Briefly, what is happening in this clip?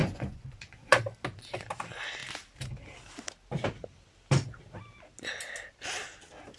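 Ratchet on a spark plug socket worked by hand to loosen a spark plug: irregular metallic clicks and knocks of the tool, with hand and tool handling around the engine.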